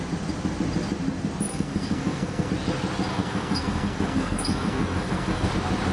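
Scania R580 truck's V8 diesel running at a slow crawl, heard inside the cab as a steady low rumble.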